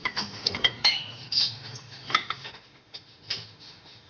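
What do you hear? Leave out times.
Metal hand tools clinking against each other and against a scooter's CVT clutch bell as a clutch holder tool is handled and fitted: a dozen or so irregular, sharp clinks, several with a short metallic ring.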